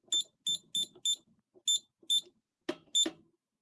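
Scantronic SC800 alarm keypad giving a short high beep for each key pressed: seven beeps at an uneven typing pace as a user code plus star, nine, pound is entered, the panel's trouble-silence sequence. A single click sounds just before the last beep.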